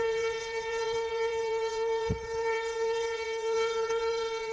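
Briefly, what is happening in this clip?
Sentry 3V8-H electromechanical warning siren sounding one steady tone.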